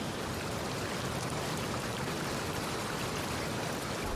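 Fast-flowing mountain river rushing over stones in a steady wash. A low rumble comes in just before the end.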